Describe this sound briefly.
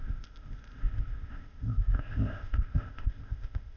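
Wind buffeting the microphone of a pole-mounted action camera on a moving chairlift: a muffled rumble with irregular knocks and bumps from handling the camera.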